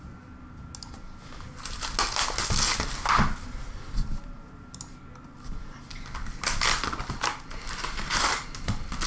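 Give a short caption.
Trading card pack wrappers being torn open and crinkled by hand, in irregular bursts of crackling and tearing.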